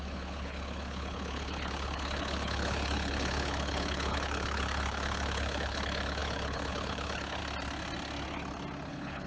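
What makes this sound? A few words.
skid steer engine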